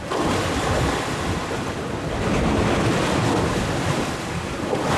Soundscapes > Nature
Medium Waves Splashing Against Big Stone Wall
Recorded with Zoom H6 XY-Microphone. Location: Agistri / Greece, located 10m above the waves on the stone wall